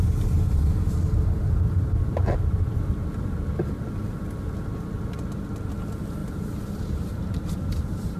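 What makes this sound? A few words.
car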